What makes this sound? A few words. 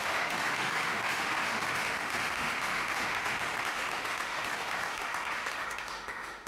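applause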